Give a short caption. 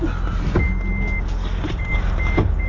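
A Toyota Prius's warning chime beeping inside the cabin at one high pitch.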